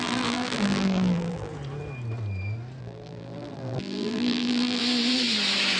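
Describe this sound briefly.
Citroën C2 R2 Max rally car's naturally aspirated four-cylinder engine revving hard on a gravel stage, its pitch climbing through the gears and dropping sharply on lifts and braking, with tyre and gravel noise. Abrupt cuts join several passes.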